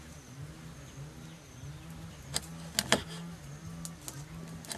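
Steel cleaver chopping an eel into chunks on a wooden chopping board: a few sharp knocks, the loudest pair about three seconds in. Under it runs a low, steady hum that comes and goes in short stretches.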